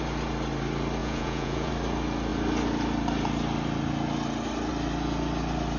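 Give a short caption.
Husqvarna 52-inch zero-turn mower's engine running steadily while the mower is driven up into a box truck.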